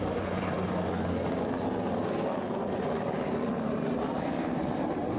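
Royal Australian Navy Sikorsky MH-60R Seahawk helicopter flying past: steady rotor and twin-turboshaft engine noise. Its deep low hum drops away about one and a half seconds in.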